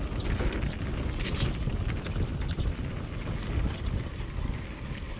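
Wind rushing over the microphone and the rumble of a mountain bike rolling fast down a dirt trail, with scattered sharp rattles and knocks from the bike over the bumps.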